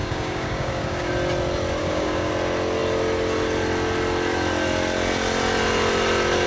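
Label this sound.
engine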